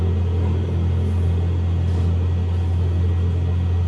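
A steady low hum with faint background hiss, unchanging throughout.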